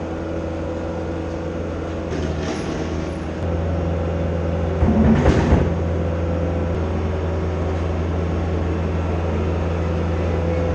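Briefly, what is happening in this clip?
A vehicle engine running with a steady drone.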